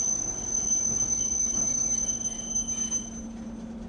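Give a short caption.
Tosaden streetcar's electrical equipment.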